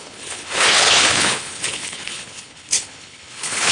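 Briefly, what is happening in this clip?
Leafy branches of a felled tree rustling and swishing as a person pushes through them, in three longer swells, with a few short sharp clicks from twigs and sticks in between.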